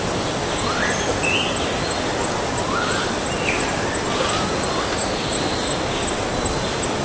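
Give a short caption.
Tropical forest ambience.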